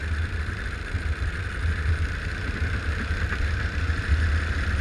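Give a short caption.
Go-kart engine running during a race, a steady drone with a low rumble and a constant hiss.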